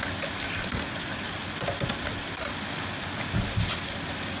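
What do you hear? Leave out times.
Typing on a computer keyboard.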